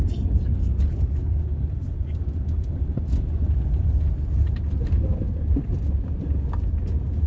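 A car driving along a wet road, heard as a steady low rumble of engine and road noise with scattered light ticks.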